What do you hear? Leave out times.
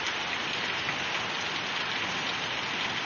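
Steady rain falling on a flooded street and lawn, with many individual drops splashing close by.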